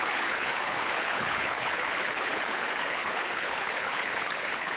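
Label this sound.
applause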